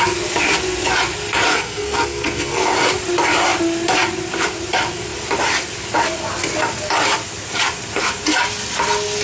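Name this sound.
spatula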